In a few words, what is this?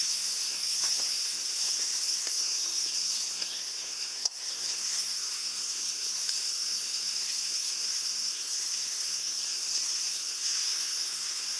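frying pan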